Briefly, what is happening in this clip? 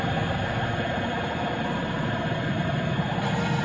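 Steady low rumble of a train running, the sound played by a tube-train driving-cab simulator as its controller is worked.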